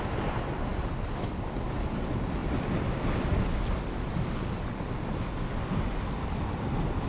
East Lighthouse, Battery Parade, Whitby, UK - east pier falling tide
east pier falling tide ... dpa 4060s clipped to bag to zoom h5 ...